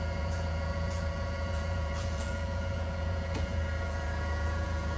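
An engine idling steadily at one unchanging pitch, with a few light knocks in the middle.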